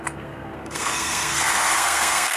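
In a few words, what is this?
cordless drill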